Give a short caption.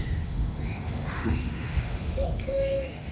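A bird calling.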